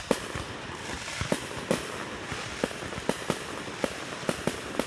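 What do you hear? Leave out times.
Fireworks display: a continuous barrage of aerial shells bursting and crackling.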